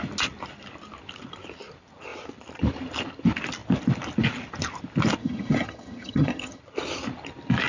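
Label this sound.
chewing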